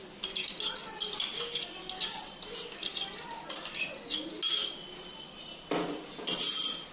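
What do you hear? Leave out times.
A steel spoon scraping and clinking against a glass bowl as dry whole masoor dal is tipped out of it into an aluminium pressure cooker.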